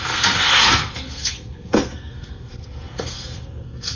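A rustling, scraping shuffle, then a single sharp knock about two seconds in as a pair of leather cowboy boots is set down on a hard floor.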